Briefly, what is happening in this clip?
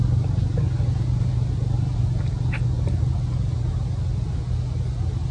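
Steady low engine-like rumble.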